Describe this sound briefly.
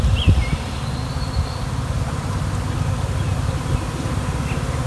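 Honeybee swarm buzzing steadily as it is hived and settles into a hive box.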